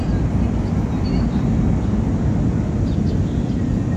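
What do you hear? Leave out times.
Steady low rumble of outdoor background noise, with a few faint short high chirps now and then.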